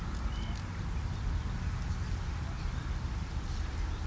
Streaming from a hedgerow in large intensively farmed fields near Halesworth, UK - Early afternoon quiet in the hedge, wind and insects
East of England, England, United Kingdom, 28 May